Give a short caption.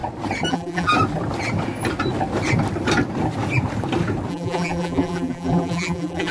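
Small pedal boat under way: a steady low churning of water, with many short, irregular squeaks and ticks.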